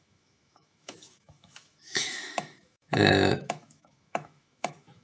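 Scattered sharp clicks and taps from drawing on screen with a computer pointer, with a breath just after two seconds and a short throaty vocal noise just after three seconds.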